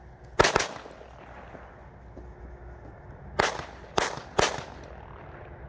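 Zhiru Spanish Cracker firecrackers exploding on the ground: a sharp bang about half a second in, then three more sharp bangs in quick succession around three and a half to four and a half seconds in.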